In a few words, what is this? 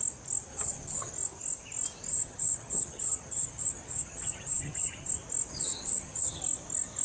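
insect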